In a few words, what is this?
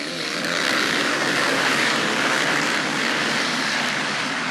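motorcycle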